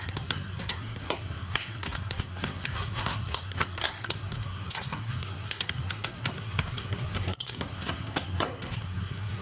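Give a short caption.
Small Phillips screwdriver backing out the metal hinge screws of a laptop display assembly: a continuous run of rapid, irregular metallic clicks and ticks, over a steady low hum.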